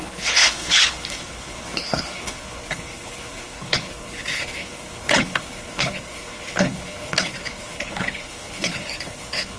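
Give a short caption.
Lead pouring with a bottom-pour lead pot and an aluminium lure body mold, one cavity at a time.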